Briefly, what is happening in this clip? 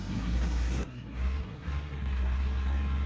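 Hino truck's diesel engine running, heard from inside the cab.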